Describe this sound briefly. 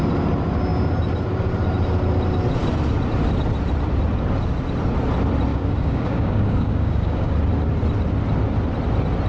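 Cabin sound of a 2012 Gillig hybrid transit bus under way: its Cummins ISL9 diesel and Voith DIWAhybrid drivetrain running over a steady low road rumble. Faint whines drift up and down in pitch.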